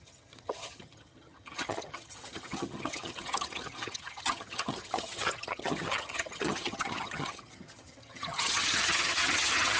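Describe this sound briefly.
Hands washing raw beef intestines in a tub of water: scattered sloshing and splashing.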